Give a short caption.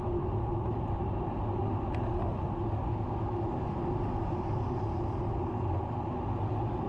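Steady road noise of car traffic passing close by on a multi-lane highway, heard from a moving bicycle on the shoulder.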